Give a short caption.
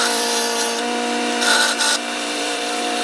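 Power tools cutting and machining metal parts: a motor running steadily under a rubbing, scraping cutting noise.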